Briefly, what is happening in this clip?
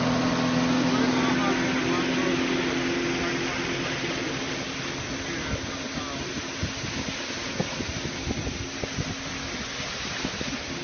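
A small open boat's motor running at a steady speed, with wind and water rushing past.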